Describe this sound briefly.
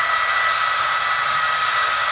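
Motorized honeycomb (cellular) shade's motor running with a steady whine as it raises the top rail.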